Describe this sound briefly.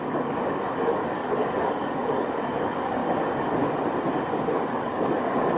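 Train running between stations, heard from inside the carriage: a steady rumble of wheels on rail with a few small irregular knocks.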